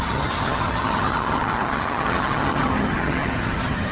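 A road vehicle passing by: a steady rush of tyre and engine noise that swells to its loudest about two seconds in, then fades.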